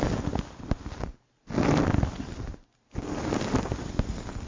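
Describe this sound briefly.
Long nails scratching and rubbing fast and hard through hair on a scalp, close to the microphone.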